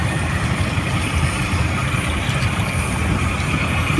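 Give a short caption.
Inboard engine of a wooden cantrang fishing boat running steadily as the boat motors into harbour, heard as a low, even rumble across open water.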